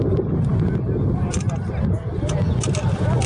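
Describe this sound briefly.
Distant shouting voices of players and spectators across an open soccer field.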